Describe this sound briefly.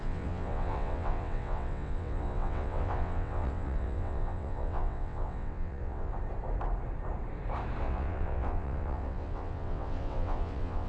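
Experimental sound score for the performance.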